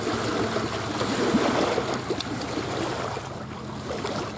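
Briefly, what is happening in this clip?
Small lake waves lapping and splashing against a rocky shore.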